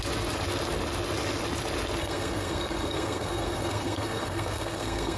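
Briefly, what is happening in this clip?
Ramen noodles simmering in a little broth in a pot, bubbling steadily.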